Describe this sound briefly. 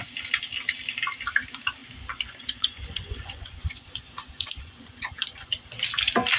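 Eggs frying in hot fat in a nonstick pan: a steady sizzle with dense, irregular crackling pops.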